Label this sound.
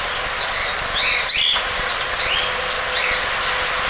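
bird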